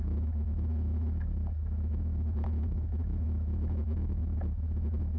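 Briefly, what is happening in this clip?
Loud low rumble of wind and choppy water buffeting a kayak-mounted action camera.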